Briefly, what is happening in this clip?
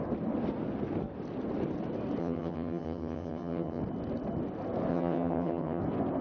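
Jet noise from a MiG-29 fighter's twin turbofan engines as it flies its display at a distance.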